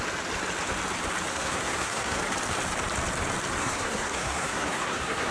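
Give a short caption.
Old 8 hp Field Marshal single-cylinder diesel engine running steadily, belt-driving an irrigation water pump, with water gushing and splashing from the pump's outlet hose.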